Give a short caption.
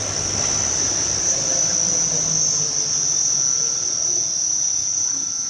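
A 7.5 kW centrifugal cooling fan, driven by an inverter-fed electric motor, runs at full speed with a steady rush of air and a high-pitched whine.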